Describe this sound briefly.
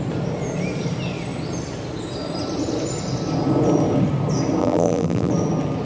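Outdoor ambience: scattered short, high chirps of small birds over a steady low background noise.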